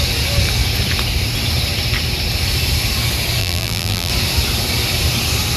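Outdoor background noise: a steady low rumble, typical of wind on the microphone, under a faint hiss, with no distinct event.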